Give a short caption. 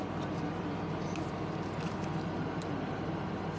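Trading cards in plastic sleeves being handled and shuffled, giving a few faint ticks and rustles over a steady low room hum.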